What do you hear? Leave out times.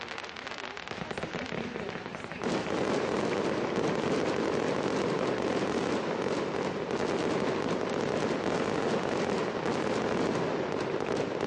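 Fireworks going off.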